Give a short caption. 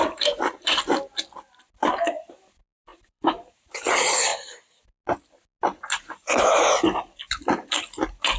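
Close-miked mouth sounds of people eating rice and curry by hand: many short wet clicks and smacks of chewing.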